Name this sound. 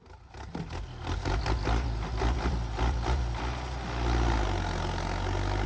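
tractor engine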